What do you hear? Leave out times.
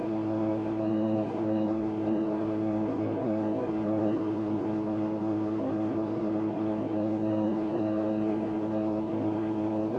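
CGS Hawk ultralight's engine and propeller running steadily in flight, heard from inside the cockpit, holding one constant pitch and level throughout.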